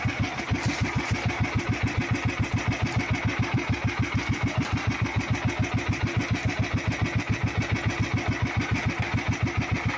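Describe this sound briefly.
Engine of an outrigger fishing boat running steadily under way, a fast, even chug that does not change speed.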